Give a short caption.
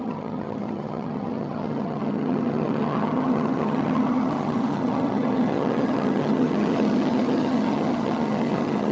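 Tokaido Shinkansen train rolling slowly past at the station, its wheels rumbling on the rails under a steady electric motor hum.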